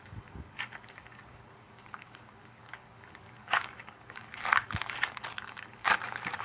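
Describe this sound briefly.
Trading-card pack wrapper crinkling and tearing as it is opened by hand. Light scattered crackles come first.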